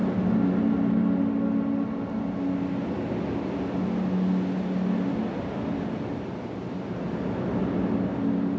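Track intro fading in: a steady wash of noise under a low drone of a few held tones, which thins out about five and a half seconds in and returns near the end.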